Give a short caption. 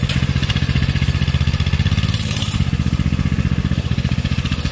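Coleman BT200X minibike's single-cylinder four-stroke engine running under a rider, its note rising and falling with the throttle.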